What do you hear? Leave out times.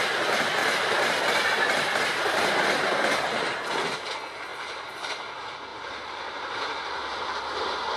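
Coaches of an express passenger train passing close by at about 130 km/h: a loud rush of noise with rapid, regular clickety-clack of wheels over the rail joints.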